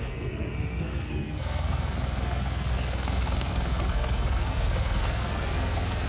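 MV-22 Osprey tiltrotor hovering low overhead: its proprotors and engines make a loud, steady, heavy rumble, setting in about one and a half seconds in.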